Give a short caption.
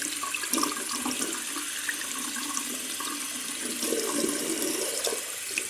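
Bathroom sink faucet running, the stream splashing over a wrist and smartwatch into the basin.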